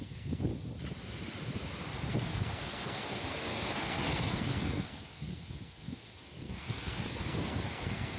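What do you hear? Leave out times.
Small sea waves breaking and washing up the sand at the shoreline.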